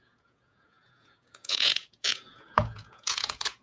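A white paper mailer being torn open and handled: a run of quick rasping rips and rustles starts about one and a half seconds in, with a short knock in the middle.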